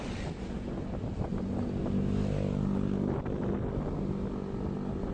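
Road traffic heard from the roadside while moving along a street: a small box truck passes close at the start, followed by a steady engine hum through the middle, over a constant low rumble of wind on the microphone.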